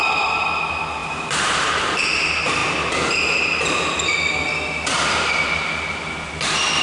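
Badminton rally: racquets striking a shuttlecock, with sharp hits about every one to two seconds, among high squeaks from shoes on the court floor.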